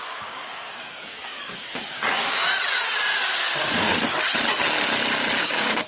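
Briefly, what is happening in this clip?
Cordless drill driving a long exterior deck screw into wood.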